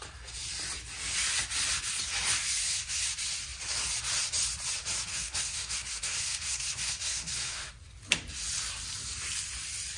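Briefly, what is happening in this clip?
A rag rubbing oil into a sanded hardwood cutting board, making faint, uneven back-and-forth wiping strokes.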